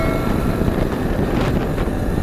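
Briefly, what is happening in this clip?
Wind rushing over the microphone and a motorcycle running at road speed.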